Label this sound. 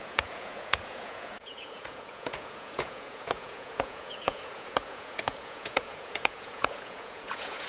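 knocking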